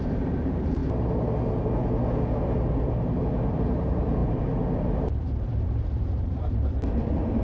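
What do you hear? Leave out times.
Steady, loud running noise inside an Indian Railways AC double-decker coach moving at about 100 km/h: a low rumble of wheels on rail with the coach's hum. The noise changes abruptly a couple of times.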